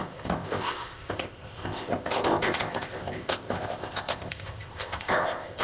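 Irregular metal clicks, clinks and rattles of ring terminals and a nut being worked by hand on a battery ground stud that holds several grounds. A quick run of clicks comes about two seconds in, and a few louder knocks come near the end.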